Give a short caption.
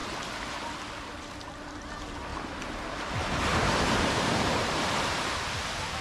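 Sea waves on the shore.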